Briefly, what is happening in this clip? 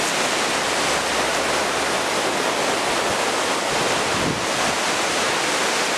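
Steady, loud rush of turbulent flood water below a dam, mixed with wind buffeting the microphone.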